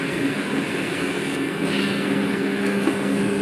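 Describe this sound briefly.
Steady hum of factory machinery on an engine-block assembly line.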